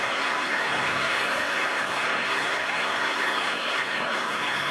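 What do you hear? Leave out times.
Rotary car polisher (buffer) running steadily, its pad rubbing over car paint: a steady whine over a rushing hiss.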